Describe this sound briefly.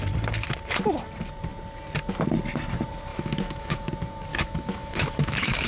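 Hands opening and handling an SSD's retail packaging: irregular clicks, taps and crinkling rustles of the box and plastic.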